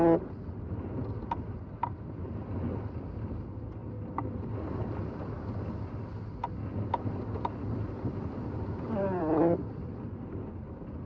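Car driving on a snowy road, heard from inside: a steady low rumble of engine and tyres. A windshield wiper squeaks across the glass at the start and again about nine seconds in, each squeak falling in pitch. A few faint ticks sound in between.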